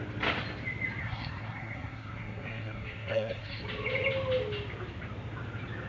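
Doves cooing in short wavering notes, mixed with higher chirps, and a single sharp tap a little under half a second in.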